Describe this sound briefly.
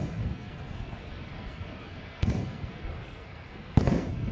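Aerial fireworks shells bursting.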